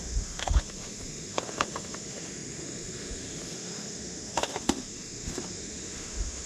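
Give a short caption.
Liquid pouring from a plastic pouch into a metal camp-stove pot, with a few sharp clicks and knocks of utensils on a wooden table. A steady high insect chirring runs underneath.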